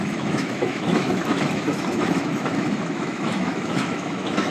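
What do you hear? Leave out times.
A diesel-hauled passenger train pulling away past the listener.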